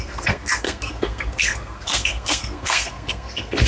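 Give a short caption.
Close-miked eating of hilsa fish biryani.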